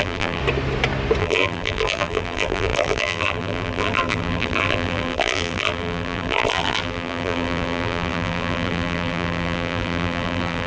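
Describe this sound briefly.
Wheel center cap on a 1999 Ford F-150's alloy wheel being pried off with a screwdriver.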